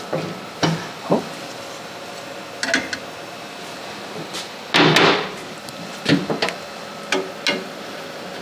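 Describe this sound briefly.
Scattered knocks and metallic clanks as the sheet-metal wheel covers and fittings of a DoAll contour band saw are handled and shut.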